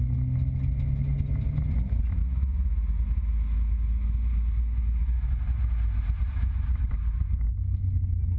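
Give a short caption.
Nissan 200SX engine heard from inside the cabin, running hard through a drift with the revs rising and falling repeatedly.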